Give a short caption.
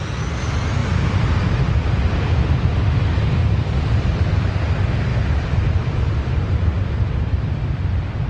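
Four CFM56 jet engines of an Airbus A340-300 spooling up to takeoff thrust.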